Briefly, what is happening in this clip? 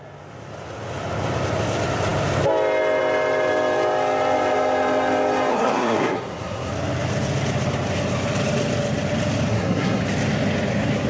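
Diesel freight locomotive's air horn sounding four long blasts, each a chord of several tones, as the train approaches a grade crossing.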